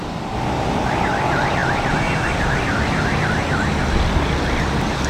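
A faint warbling siren, sweeping up and down about three times a second for a few seconds, over steady road traffic noise.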